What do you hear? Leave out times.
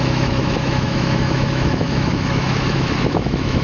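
Motorcycle engine running at a steady cruise, with rushing wind noise on the microphone.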